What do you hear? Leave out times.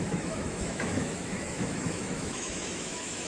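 Electric bumper cars rolling over the ride's metal floor: a steady rumbling clatter, with a few louder knocks as cars bump.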